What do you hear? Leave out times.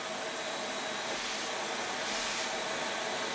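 Milwaukee cordless drill with a 2.5 mm bit drilling through the pre-drilled holes of a composite tip tank and wing.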